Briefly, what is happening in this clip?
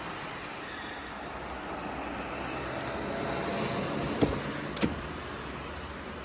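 Mercedes-Benz GLC's front door being opened.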